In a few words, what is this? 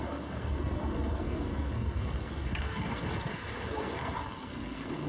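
outdoor ambience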